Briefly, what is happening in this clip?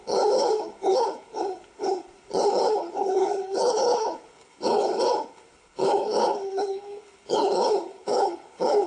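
Male mantled howler monkey roaring.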